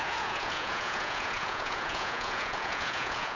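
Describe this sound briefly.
Applause.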